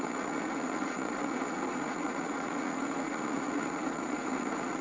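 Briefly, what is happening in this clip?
Homemade Tesla-type coil (the Shaziz coil) running, a steady, unchanging hissing buzz with a thin high tone over it, as it charges a battery pack through a capacitor.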